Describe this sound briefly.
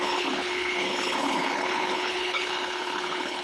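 Electric hand mixer running at a steady speed, its wire beaters whipping egg whites and powdered sugar in a glass bowl, with a steady motor hum.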